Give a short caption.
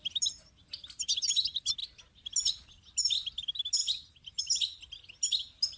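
European goldfinch singing: long runs of rapid, high twittering phrases, broken by a couple of brief pauses.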